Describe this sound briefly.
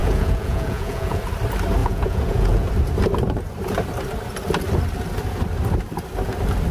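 Wind buffeting the microphone on an open golf cart driving through rain.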